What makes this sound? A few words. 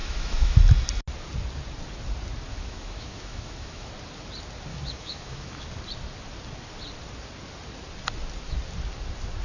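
wind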